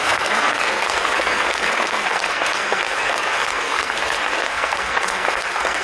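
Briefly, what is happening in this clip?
Theatre audience applauding steadily, a dense patter of many hands clapping, right after the orchestra's final chord.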